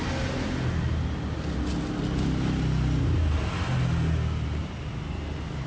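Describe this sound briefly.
Road traffic noise.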